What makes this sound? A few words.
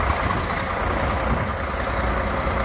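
truck engine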